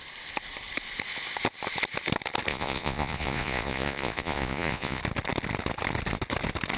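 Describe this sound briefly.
Water from a small waterfall pouring and splashing right onto the microphone.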